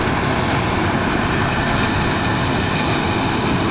Madeira, airport - observation deck
small jet plane idling on the runaway, making so much noise with its jet engines it basically drowns all other surrounding sounds. passengers on the observation deck are not able to hear the announcements. a TAP flight will land any minute and there is a lot of commotion on the airfield getting ready for handling the incoming flight. The plane lands at some point but still the small jet plane is louder. You can hear the difference after it takes off around 5th minute of the recording.
Portugal